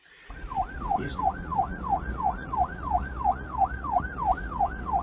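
A siren in a fast rising-and-falling wail, about three sweeps a second, over a low rumble. It starts about half a second in, after a brief silence.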